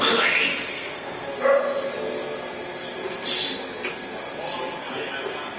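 Indistinct voices talking, with a short hiss about three and a half seconds in.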